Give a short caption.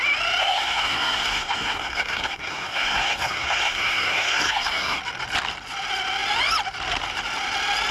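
Traxxas Slash RC short-course truck heard from a camera mounted on it, its motor and drivetrain whining high and rising in pitch again and again as the throttle opens and closes through the laps.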